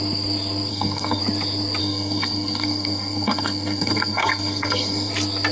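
A steady high insect trill in the background, with a few sharp knocks of a mesh strainer against a steel bowl as washed sesame seeds are tipped out, the loudest about three and a half and four and a half seconds in.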